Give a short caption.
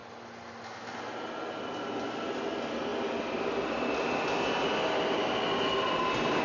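New York City subway train running through the station: steel wheels on rail with a gliding traction-motor whine.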